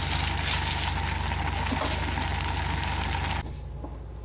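Thick budae-jjigae stew boiling hard in a pot on a gas stove, a dense crackling and popping over a steady low hum. It cuts off about three seconds in, leaving a quieter background and a single short knock near the end.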